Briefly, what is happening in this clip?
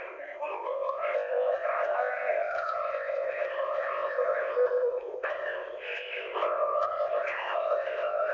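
Huskies howling.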